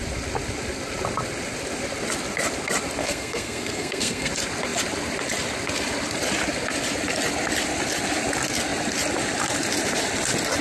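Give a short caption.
Scattered clicks and light knocks of food going into an iron wok.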